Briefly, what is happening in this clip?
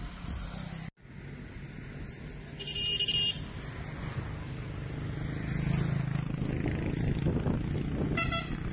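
Road traffic with engines running steadily.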